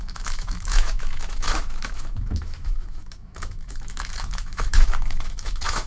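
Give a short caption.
Trading card pack wrappers being ripped open and crinkled, pack after pack, in repeated spells of tearing with a few sharp knocks in between.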